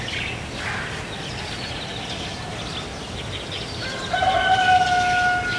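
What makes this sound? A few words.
rooster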